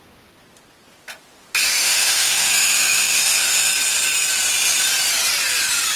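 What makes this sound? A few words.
circular saw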